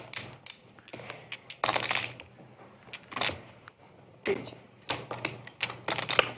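Poker chips clicking against one another as players handle and riffle their stacks, in irregular bursts of quick clicks.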